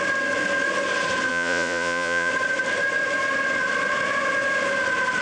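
Hurricane-force wind howling steadily: a whistling moan of several held tones over a rushing hiss.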